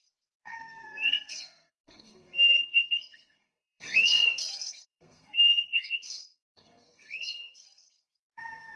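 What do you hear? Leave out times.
Sooty-headed bulbul (kutilang) singing.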